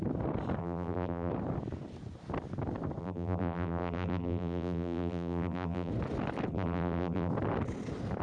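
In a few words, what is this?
wind noise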